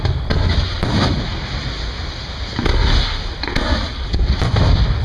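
Aerial fireworks shells bursting overhead: about half a dozen sharp booms at uneven intervals, over a continuous low rumble of further bursts and echoes.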